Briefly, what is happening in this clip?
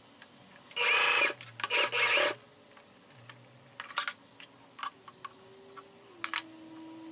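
Crepe fabric rustling and rubbing in a few short loud bursts, with small clicks between them, as a ruffle is handled and folded into pleats at a sewing machine.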